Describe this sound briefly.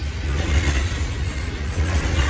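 Double-stack intermodal train of container well cars rolling past: a steady rumble of steel wheels on the rails.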